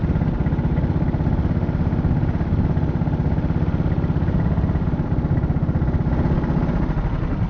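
Go-kart's small petrol engine idling close to the microphone, a steady rapid putter that eases off slightly near the end.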